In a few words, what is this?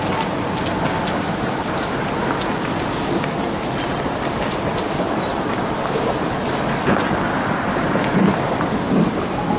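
birds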